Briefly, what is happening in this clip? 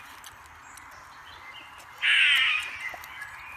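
Birds calling.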